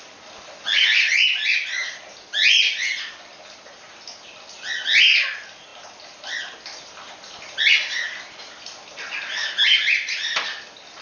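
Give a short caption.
Pet birds in an aviary chirping and squawking over and over.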